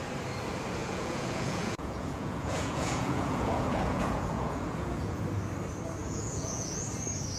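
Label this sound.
ambience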